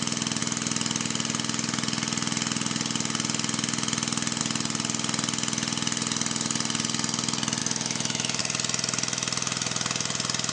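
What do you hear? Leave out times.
Diesel engine driving an irrigation water pump, running steadily at constant speed.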